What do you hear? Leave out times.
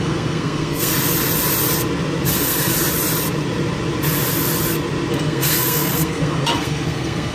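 Airbrush spraying paint in repeated short bursts of hiss, the trigger pressed and released over and over, over the steady hum of a spray booth's exhaust fan.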